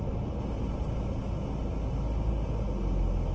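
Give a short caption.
Jeep TJ's engine running as it drives over snow, a steady low rumble.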